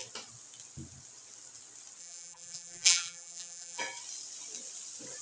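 Chicken, green chillies and garlic frying in a pan, stirred with a spatula: scrapes and clinks against the pan over a steady sizzle. The sharpest clink comes about two and a half seconds in.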